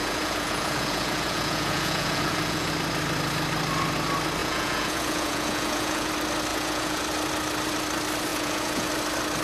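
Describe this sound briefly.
Emergency vehicles idling, a steady engine noise.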